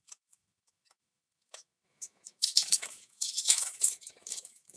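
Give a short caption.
Dry, papery onion skin being peeled and torn off a yellow onion by hand, crackling and rustling.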